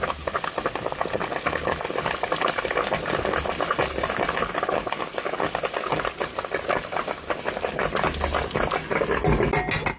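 Pot of pork kimchi stew bubbling on the stove, a dense run of small pops and gurgles from the boiling broth. It cuts off suddenly about nine and a half seconds in.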